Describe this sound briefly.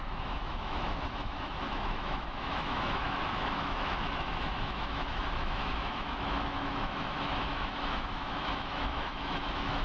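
Boeing 777 airliner's twin jet engines running steadily at low taxi power, a continuous jet noise with a faint steady hum beneath it.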